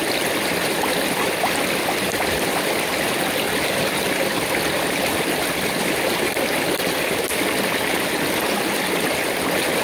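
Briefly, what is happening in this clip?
Steady rush of running water.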